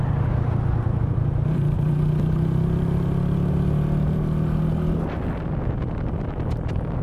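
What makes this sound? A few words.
motorbike engine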